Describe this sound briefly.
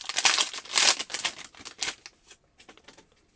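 A foil trading-card pack being torn open and crinkled by hand.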